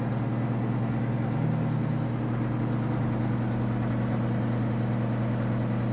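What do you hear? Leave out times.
The 1995 E-One Titan crash truck's turbocharged Detroit Diesel 8V92T, a two-stroke V8, idling steadily with a deep even hum.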